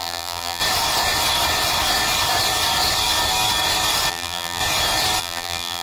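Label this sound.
electric shaver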